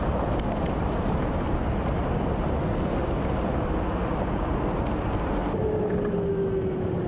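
Land Rover driving on a rough mountain road, heard from inside the vehicle: a steady rushing rumble of engine and road noise. About five and a half seconds in, the sound changes and a thin whine that slowly falls in pitch runs under it.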